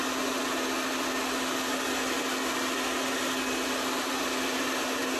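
Handheld hair dryer blowing steadily onto the scalp, a rush of air over a steady motor hum. It is speeding the drying of freshly applied hair-system bond adhesive.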